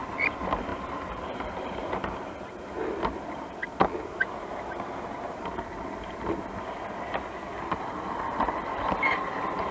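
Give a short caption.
G scale model train running along garden railway track, heard from a camera riding on one of its wagons: a steady rolling rumble of wheels on rails, with occasional sharp clicks.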